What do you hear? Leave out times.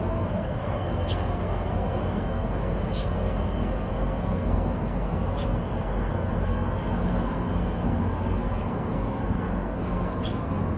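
Steady low engine drone of ships moving close by on the water.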